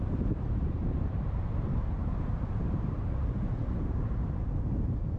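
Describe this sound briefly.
Steady low rumble of tyre and wind noise from a moving car.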